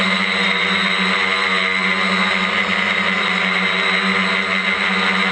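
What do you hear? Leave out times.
Quadcopter's electric motors and propellers running steadily in flight: a loud, even buzz with a steady whine over it, heard close up from a camera mounted on the frame.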